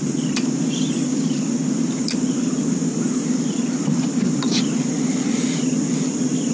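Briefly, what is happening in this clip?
Steady outdoor ambience of a high insect buzz over a low steady hum, with a few sharp clicks and knocks.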